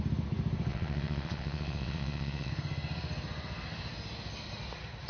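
An engine running with a rapid low pulsing, slowly fading over several seconds.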